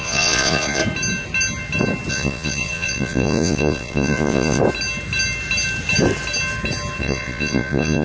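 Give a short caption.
Railroad crossing warning bell ringing steadily in a regular repeating ding, with a few sharp knocks.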